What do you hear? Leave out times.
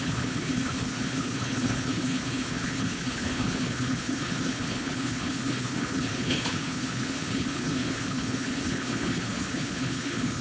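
Mackerel frying in a covered wok, a steady sizzle, under the steady hum of a kitchen range hood's exhaust fan.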